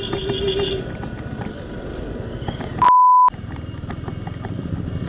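Motorcycle riding noise on a rough road, made up of engine, wind and small rattles and knocks, with a steady tone that stops about a second in. About three seconds in, a short, loud, pure beep cuts out all other sound for under half a second: an edited-in censor bleep.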